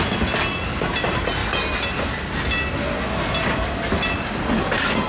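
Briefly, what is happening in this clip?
Steam excursion train's passenger cars rolling past close by, their wheels clicking and clanking over the rail joints.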